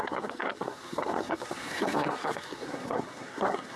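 Wind buffeting the microphone in the open, with a rushing gust about two seconds in and irregular crackles and knocks throughout.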